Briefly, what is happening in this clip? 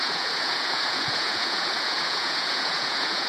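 Sewage pouring with great force from an outfall into a stream: a steady rush of churning water.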